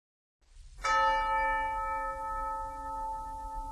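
Silence, then a low background hum, and about a second in a bell struck once, its ring of several overtones fading slowly and still sounding at the end.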